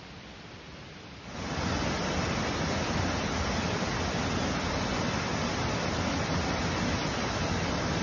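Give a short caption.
Waterfall pouring, a steady rush of water noise.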